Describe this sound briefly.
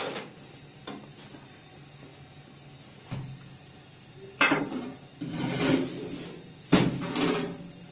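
A string of short, sharp knocks and clatters of household objects being handled and set down.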